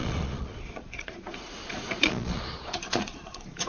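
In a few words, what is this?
breathing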